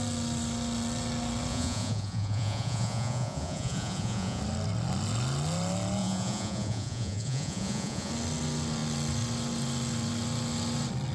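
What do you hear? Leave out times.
Several demolition derby cars' engines revving hard again and again, their pitch climbing and falling as they accelerate, with a few sharp bangs scattered through.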